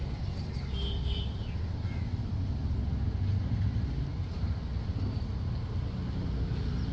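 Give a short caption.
Motorcycle engine running close by amid road traffic, a steady low rumble.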